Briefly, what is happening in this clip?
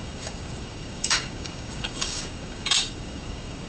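Metal clinks and clicks of small machine parts and hand tools being handled on shaper gearing.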